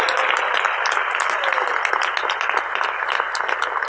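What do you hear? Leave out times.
Large audience applauding.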